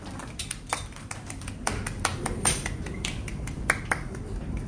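Scattered, irregular hand claps from a small audience, a few sharp claps a second.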